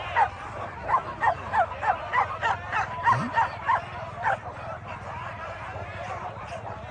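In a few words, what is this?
dog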